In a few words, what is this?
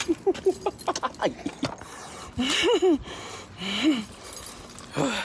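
keys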